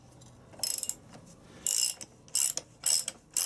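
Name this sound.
ratchet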